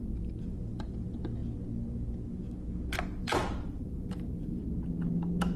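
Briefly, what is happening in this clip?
Metal head cover of a Sony TC-560D reel-to-reel deck being fitted.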